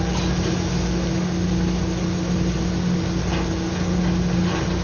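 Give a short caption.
Hitachi UH083 long-reach excavator's diesel engine running steadily while it digs, with a faint hydraulic whine that dips in pitch now and then.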